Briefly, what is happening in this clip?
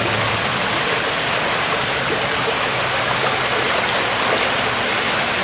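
Shallow water lapping and rippling over a pebble shore, a steady wash of water sound.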